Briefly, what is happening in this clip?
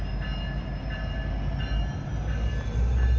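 A West Coast Express diesel commuter train running by.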